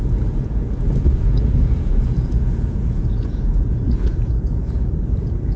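Steady low rumble of a car idling, heard inside the cabin, with faint chewing of a mouthful of Crunchwrap Supreme and a few small crunches.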